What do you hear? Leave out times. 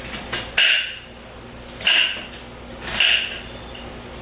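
Knife striking a plate as onion is cut on it.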